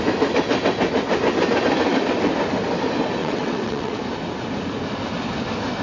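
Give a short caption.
Diesel freight locomotive sounding its multi-tone horn with its engine running as it approaches and passes.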